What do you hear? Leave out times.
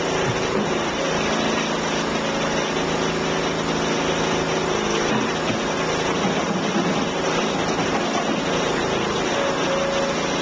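A twin-block compressed earth block press running, its motor giving a steady, unbroken drone with several held tones.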